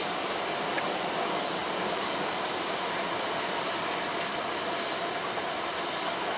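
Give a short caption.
Passenger train running along the tracks, its wheels squealing thinly and high with clicks over the rail joints.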